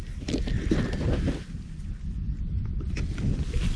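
Wind buffeting the camera's microphone, an uneven low rumble, with a few faint knocks from the camera being handled.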